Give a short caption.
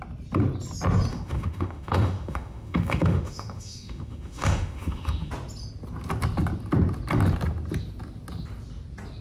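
Irregular clicks, taps and knocks of hard plastic parts and wire connectors being handled in a trolling motor's foot-pedal housing as a replacement control board is fitted.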